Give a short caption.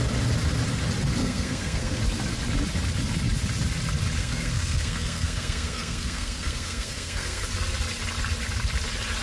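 Wind rumbling on the microphone over a faint steady hiss.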